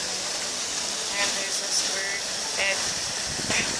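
Outdoor background of a steady hiss, with brief snatches of people's voices about one and a half seconds in, near the middle and near the end.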